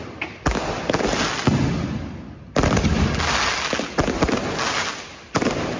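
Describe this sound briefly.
Fireworks going off in quick succession.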